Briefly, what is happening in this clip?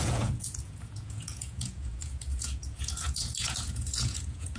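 Light crackling and rustling of dry bark and pine pieces being handled and set in place on a wooden base.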